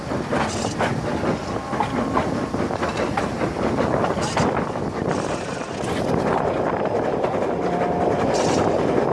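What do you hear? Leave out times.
Narrow-gauge passenger train running along the line: a steady rumble from the wagon.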